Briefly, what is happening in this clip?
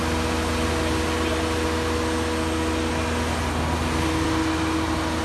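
Van-mounted high-pressure water jetting unit running with a steady, low engine drone and several steady humming tones.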